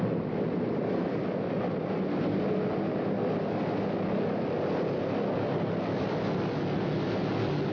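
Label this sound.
aircraft engine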